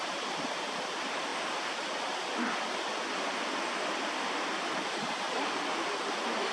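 Steady rush of running water, an even hiss that does not change.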